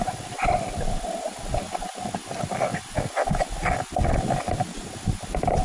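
Underwater sound through a camera housing: a steady muffled rumble with irregular knocks and clicks as a gloved hand and an octopus hook work among rocks, the sharpest knock about five and a half seconds in.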